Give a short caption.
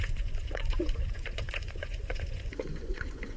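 Muffled underwater sound of water rushing and sloshing around a submerged camera, with many scattered sharp clicks and crackles.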